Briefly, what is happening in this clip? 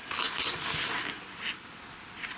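Stiff pages of a thick booklet being turned by hand: paper rustling and swishing.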